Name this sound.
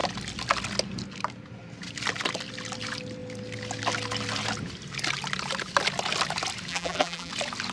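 crumbling block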